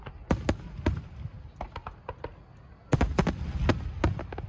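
Aerial firework shells bursting in a rapid barrage: repeated sharp bangs over a low rumble, densest a little after three seconds in.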